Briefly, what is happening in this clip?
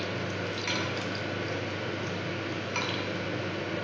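A steel spoon clinks and scrapes against a small steel pan as a wet tempering of mustard seeds and chillies is spooned out, giving scattered light clicks over a steady background hiss and hum.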